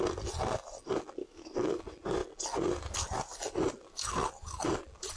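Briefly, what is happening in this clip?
Hard ice being bitten and chewed: a dense, irregular run of sharp cracks and crunches as pieces are bitten off a moulded block of ice and ground between the teeth.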